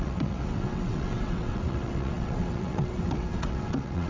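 Sharp clicks and taps of a utility knife blade working along the seam of a wooden door-panel bead, two near the start and four more, about three a second, in the last second and a half, over a steady background hum.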